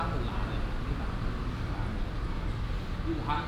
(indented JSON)
{
  "title": "集福宮, Hsinchu City - In the square of the temple",
  "date": "2017-09-27 15:03:00",
  "description": "In the square of the temple, traffic sound, bird sound, Binaural recordings, Sony PCM D100+ Soundman OKM II",
  "latitude": "24.78",
  "longitude": "121.02",
  "altitude": "104",
  "timezone": "Asia/Taipei"
}